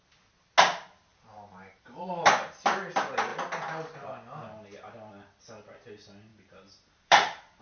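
Ping-pong balls landing with two sharp knocks, one about half a second in and one near the end, with smaller clicks and a man's wordless exclaiming voice in between.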